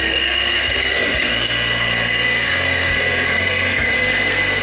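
Electric hand mixer running at a steady speed, its beaters whisking eggs in a bowl, with a steady high motor whine.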